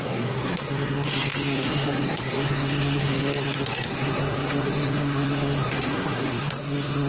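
Scattered light metallic clicks of a combination wrench on a hydraulic hose fitting as it is tightened, a few in quick succession about three and a half seconds in, over a steady low hum.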